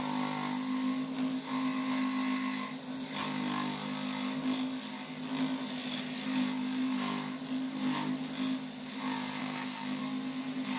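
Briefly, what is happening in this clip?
Scroll saw running, its blade stroking up and down as it cuts a curved outline through a wood blank, with a steady motor hum under the cutting noise.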